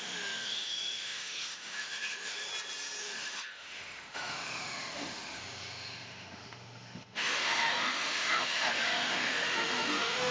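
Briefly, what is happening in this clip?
DeWalt circular saw cutting through a sheet of plywood.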